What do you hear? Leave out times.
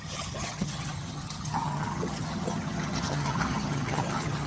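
Several dogs wading through shallow creek water, sloshing and splashing with small scattered splashes.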